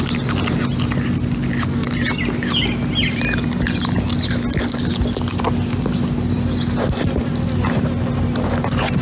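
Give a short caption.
A 9-pound Maltese chewing a raw, bone-in chicken leg quarter.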